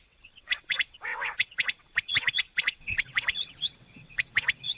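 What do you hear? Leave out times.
Rain quail calling: runs of sharp, quickly repeated notes, broken by short pauses, with a faint steady high buzz behind parts of it.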